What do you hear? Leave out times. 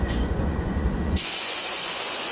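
Diesel locomotive's engine rumbling at a standstill.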